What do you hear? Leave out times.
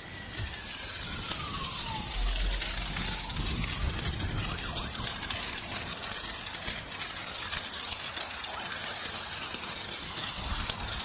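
Ground fountain firework spraying sparks, a steady hissing crackle.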